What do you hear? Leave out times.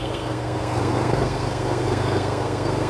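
Ride in a motorcycle tricycle through city traffic: its engine runs with a steady low hum under constant road noise, while cars and motorcycles pass close by in swells.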